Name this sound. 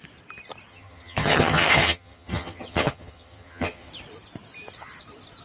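insects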